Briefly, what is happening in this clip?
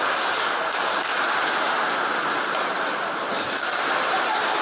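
Ice hockey play on a rink: sharp knocks of sticks and puck on the ice and boards come at irregular intervals over steady arena noise, with short shouts from players or spectators now and then.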